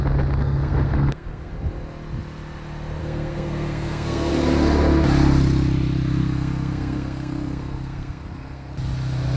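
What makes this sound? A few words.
ATV engine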